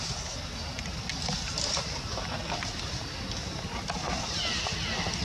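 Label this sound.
monkey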